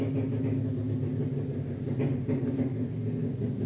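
An engine running steadily at idle, an even low hum with no revving.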